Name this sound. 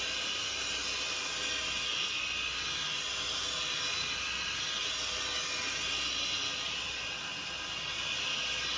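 vacuum cleaner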